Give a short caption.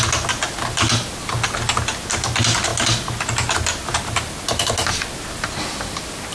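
Typing on a Topre Realforce 104UB keyboard with Topre electrostatic capacitive switches, fitted with new keycaps: irregular runs of soft keystrokes broken by short pauses. Every key sounds the same, with no scratching.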